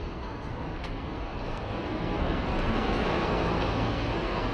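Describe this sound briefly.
Street traffic noise.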